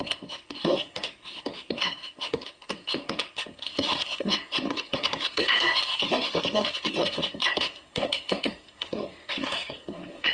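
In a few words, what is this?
whisk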